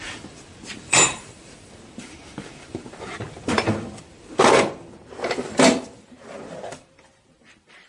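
Pieces of 6061 aluminum bar stock clinking in a wooden tray, and the tray knocking as it is lifted and slid onto a wooden shelf: a few sharp knocks, the loudest about four and a half seconds in.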